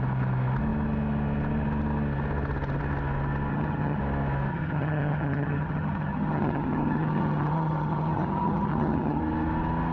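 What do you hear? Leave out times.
Middleweight superbike race motorcycle engine at racing speed.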